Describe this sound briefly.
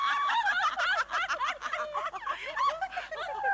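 Several people laughing and whooping together in high, cackling voices.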